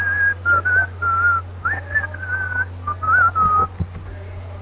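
A person whistling a short tune, a string of held notes stepping up and down, which stops a little over three and a half seconds in. A steady low hum runs underneath.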